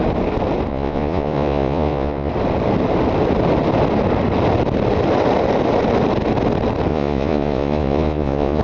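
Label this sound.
wind noise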